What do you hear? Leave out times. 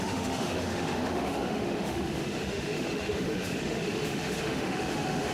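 First an engine idling with a steady fast beat.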